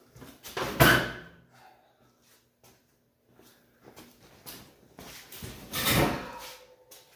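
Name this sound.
equipment handling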